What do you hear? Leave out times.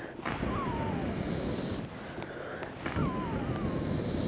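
A person blowing hard on a small wood fire under clay pots to rouse the flames.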